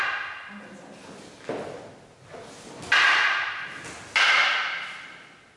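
Wooden bokken striking together: three loud clacks and a softer one, each ringing and echoing in the large hall.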